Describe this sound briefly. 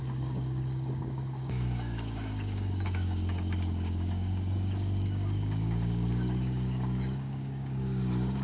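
Diesel engine of a small crawler bulldozer running steadily under work, with clanking of its steel tracks.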